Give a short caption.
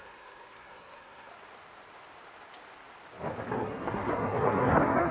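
Steady rain falling.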